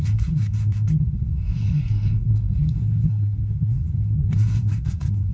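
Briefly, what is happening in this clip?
Water brush scrubbing and tapping in Sakura Koi watercolor pans and the mixing palette.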